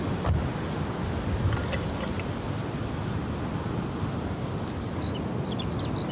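Outdoor ambience beside a parked car: a steady low rumble, one sharp knock about half a second in followed by a few light clicks, and small birds chirping rapidly from near the end.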